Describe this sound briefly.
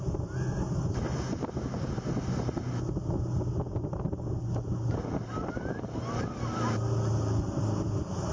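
Outboard motor of a motorboat running steadily at speed, a constant low hum. Wind buffets the microphone over the rush of the churning wake.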